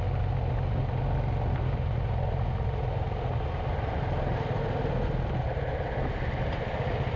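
Motorcycle engine running steadily at highway cruising speed, with a continuous deep rumble of wind and road noise on the microphone.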